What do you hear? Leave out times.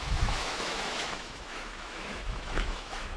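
Electric scooter ridden over dry fallen leaves and frozen, bumpy forest ground: wind rushing on the microphone, leaves rustling under the tyres, and the scooter rattling.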